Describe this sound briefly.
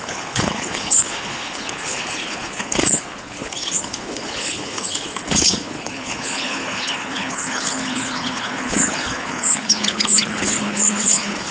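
Black-capped chickadees giving many short, high chirps, with a few sharp fluttering thumps as the small birds land on and take off from a hand holding seed.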